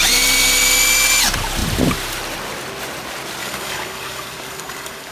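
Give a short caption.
Homemade 18-volt Ryobi battery-powered outboard motor running, its electric motor whining over water churning from the prop.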